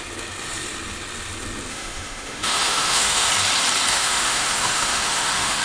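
Lemon slices frying in butter in a nonstick pan, a low sizzle. About two and a half seconds in it jumps to a louder, hissier sizzle as asparagus fries in the pan.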